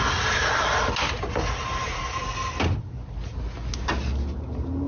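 Wooden sliding front door rolling along its track for about three seconds with a faint squeal, with a few sharp knocks of the door and its frame.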